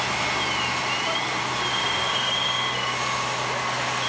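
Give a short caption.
Aerial ladder fire truck's engine running steadily while parked with its ladder raised, a constant loud drone.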